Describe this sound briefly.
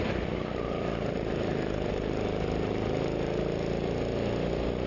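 Go-kart engine running hard close to the camera, its pitch rising and falling again and again as the throttle opens on the straights and eases for the corners.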